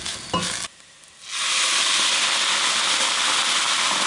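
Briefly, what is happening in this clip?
A wooden spatula stirs and scrapes a fried bulgur and onion mixture in a non-stick pan, making rapid clicks.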